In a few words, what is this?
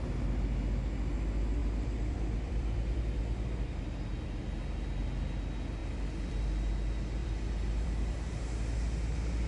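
motor grader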